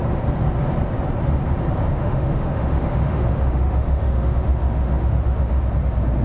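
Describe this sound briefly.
Scania V8 truck engine running at a steady cruise, its low note shifting in pitch a few times, with tyre and traffic noise, all echoing in a road tunnel.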